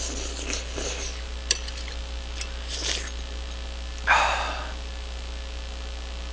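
Close-up eating noises from a person slurping and chewing jajang noodles: a few short, noisy slurps, the loudest just before four and a half seconds in. A steady low electrical hum lies under it all.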